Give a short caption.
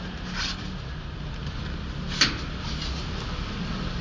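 Cardboard box and plastic packaging of an airbrush kit being handled as the box is opened and its clear plastic tray taken out: a few short clicks and rustles.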